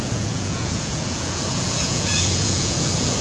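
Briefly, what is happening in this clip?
Steady low wind rumble on the microphone.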